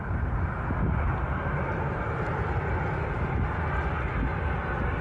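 Landing airliner's engines on final approach, a steady rush that grows slowly louder as the plane comes closer, with low gusts of wind on the microphone.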